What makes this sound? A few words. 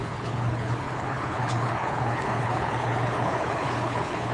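traffic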